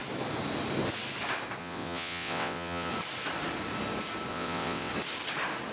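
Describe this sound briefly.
Sawmill machinery running as chain conveyors carry sawn pine boards.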